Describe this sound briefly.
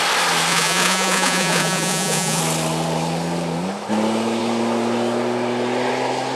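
Off-road 4x4 engines revving hard over a dirt track.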